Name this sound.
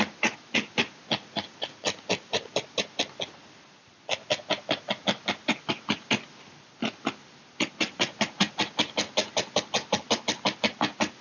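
felting needle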